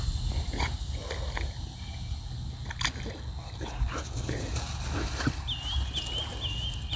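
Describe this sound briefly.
A pit bull swimming in a pond: faint, scattered soft splashes and short breaths as it paddles.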